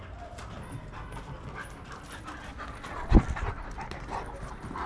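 Black German Shepherd dogs panting as they play, with many short scuffling clicks. A loud thump comes a little over three seconds in as a dog presses right up against the camera.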